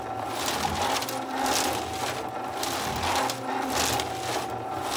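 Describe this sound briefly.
An old steel pickup gas tank turning on a motorized rotisserie, with loose nuts and washers clattering irregularly inside it as it rolls, over a steady hum from the drive motor.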